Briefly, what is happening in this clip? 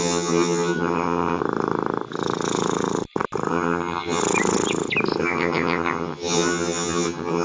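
Domestic cat purring loudly and steadily, each breath in and out heard as a rhythmic pulse. A few faint runs of short, high chirping notes come through now and then.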